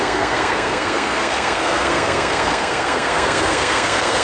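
Road traffic running past as a steady hum, with one vehicle's engine growing louder over the last second or so.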